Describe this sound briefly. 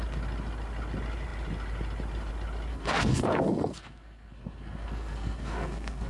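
The gasoline V8 of a 1975 Chevrolet C65 grain truck running as the truck drives slowly past.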